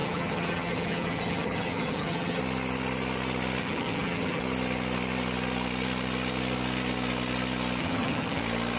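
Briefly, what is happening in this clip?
Tractor diesel engine running at a steady speed, pulling a disc harrow through the soil.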